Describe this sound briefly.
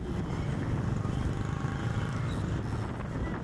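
Several small motorcycles running steadily at road speed, a dense engine and road rumble, heard from the back of one of them.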